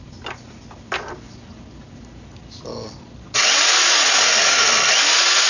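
Portable metal-cutting bandsaw switched on with a foot switch about three and a half seconds in, then running steadily with nothing being cut. A few light knocks come before it starts.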